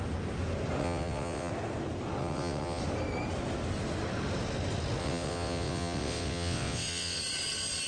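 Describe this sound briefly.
Double-stack container train rolling slowly past, its steel wheels running on the rails with clicks and wheel squeal.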